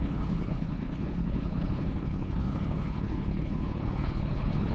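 Motorcycle engine running steadily while riding, heard through an even rush of wind and road noise.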